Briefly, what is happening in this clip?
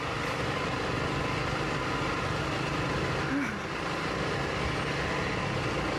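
Single-cylinder engine of a Honda CRF Rally motorcycle running steadily under way on a gravel road, with wind and road noise over it.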